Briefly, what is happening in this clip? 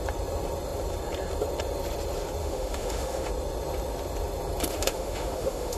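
Steady rushing background noise with a few faint clicks and crinkles as the foil wrapper is peeled off an old trioxane fuel bar that is crumbling apart.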